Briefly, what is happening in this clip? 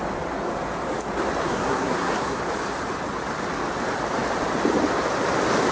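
Sea waves washing and breaking over a rocky shore, a steady rushing.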